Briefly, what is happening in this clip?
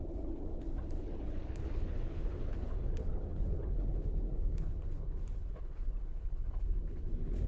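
Low, rumbling suspense drone of a horror film soundtrack, swelling and easing in slow waves, with faint scattered clicks over it.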